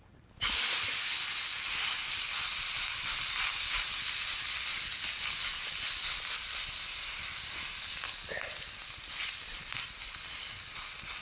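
Minced-meat beefsteak patty sizzling hot over a campfire. The sizzle starts suddenly about half a second in and slowly dies down.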